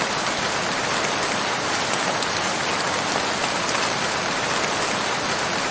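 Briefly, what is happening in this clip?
Steady rain falling on surfaces, an even, unbroken hiss.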